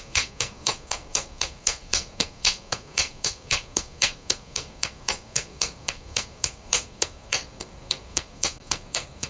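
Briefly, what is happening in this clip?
Open palms slapping bare cheeks again and again.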